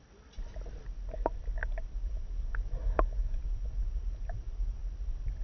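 Underwater sound picked up by a GoPro camera in its waterproof housing: a muffled low rumble of water moving around the housing that starts about half a second in, with a few scattered sharp clicks.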